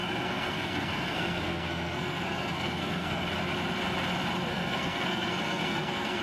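Kubota DC-93 combine harvester's diesel engine running steadily at a constant speed while the crawler machine sits bogged in deep mud.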